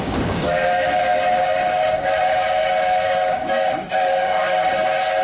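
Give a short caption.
A steam locomotive's chime whistle sounds two long blasts, several notes sounding together.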